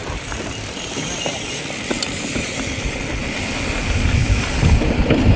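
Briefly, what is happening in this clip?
Mountain bike rolling down a dry dirt trail: tyres on dirt and loose gravel with scattered clicks and rattles.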